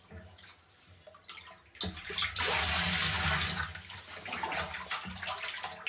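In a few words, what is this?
water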